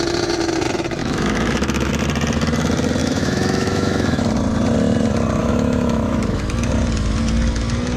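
Dirt bike and sport quad engines running together on a dirt riding area, their pitch wavering up and down a little with the throttle over a low rumble.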